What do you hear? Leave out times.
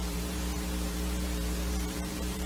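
Steady electrical mains hum with a layer of hiss underneath.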